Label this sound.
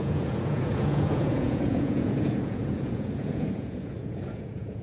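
dump truck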